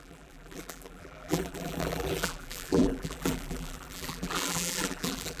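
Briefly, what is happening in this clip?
Cardboard shipping case being handled and opened by hand: sharp knocks and rustling, scraping cardboard as the flaps are pulled open and the shrink-wrapped boxes inside are handled.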